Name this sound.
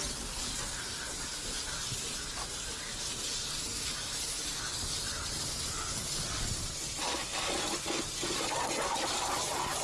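water hose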